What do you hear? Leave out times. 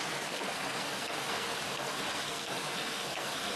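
Envelope window patching machine running steadily: an even mechanical hiss and rumble with a regular light clicking from its moving parts.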